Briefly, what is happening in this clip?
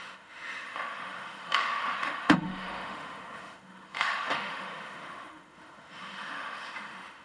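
Ice hockey play on an indoor rink: skate blades scraping and carving the ice in repeated bursts.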